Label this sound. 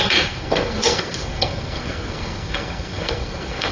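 oil can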